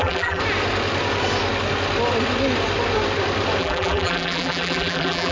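Diesel engine of a lorry-mounted crane truck running steadily, a low hum, with voices faintly behind it. The hum shifts abruptly about four seconds in.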